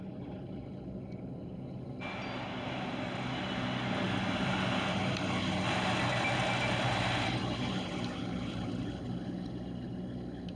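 Fire engine's diesel engine and tyres passing close by: the sound swells to a peak about five and a half to six and a half seconds in, then fades as the truck moves away, over a steady engine hum.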